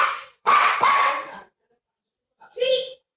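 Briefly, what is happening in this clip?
A boy's voice talking and exclaiming in bursts, too unclear to make out, with a few sharp smacks in between.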